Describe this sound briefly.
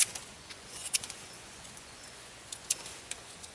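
Fixed-blade bushcraft knife shaving a wooden stick.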